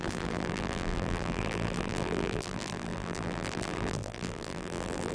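Inside a Moscow Metro 81-765.2 train car as it slows into a station: running and rail noise with a steady hum that stops about two seconds in, scattered clicks, and one sharp click about four seconds in, after which it is a little quieter.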